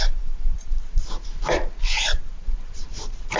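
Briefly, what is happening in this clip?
Large kitchen knife slicing a cooked steak on a wooden cutting board.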